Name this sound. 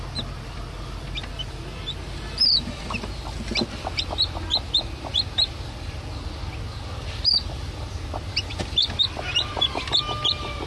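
chicks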